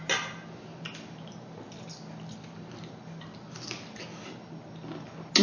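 Close-up eating sounds from a seafood boil: scattered wet clicks and crackles as fingers pick through buttery crab and shrimp, and chewing. Near the end comes one loud wet mouth sound with a brief rise and fall in pitch.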